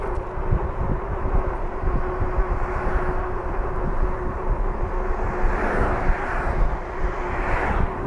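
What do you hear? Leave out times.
Riding an e-bike: wind rushing over the microphone and tyre noise, with a steady hum from the hub motor.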